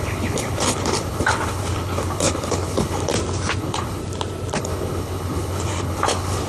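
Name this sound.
handling noise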